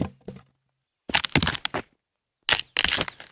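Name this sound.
snap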